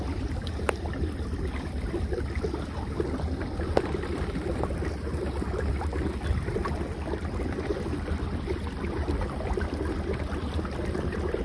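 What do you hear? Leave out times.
The kayak's small motor running steadily, a low hum with water washing along the hull.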